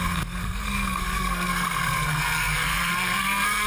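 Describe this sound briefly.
KZ2 shifter kart's 125cc two-stroke engine at racing pace, heard from a camera on the kart: the revs climb and fall again and again as the driver accelerates out of corners and lifts into them.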